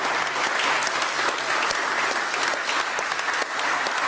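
Many people applauding together, a dense and steady clapping.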